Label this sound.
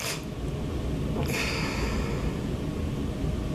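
breath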